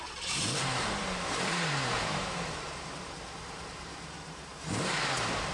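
Car engine revved in short throttle blips over a steady idle: three sharp rises in pitch, each falling back more slowly, with a fourth starting at the very end.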